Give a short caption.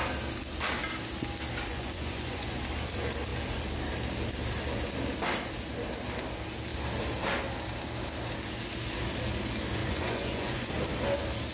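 CO2 gas-shielded arc welding (MAG) on a steel H-beam corner joint: the arc gives a steady frying crackle, with sharper pops of spatter here and there.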